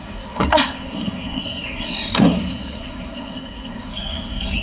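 A single sharp thud about two and a half seconds in, the loudest sound, over birds chirping and trilling.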